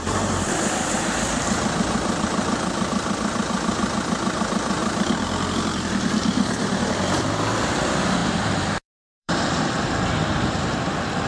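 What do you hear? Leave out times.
Fire engines running steadily.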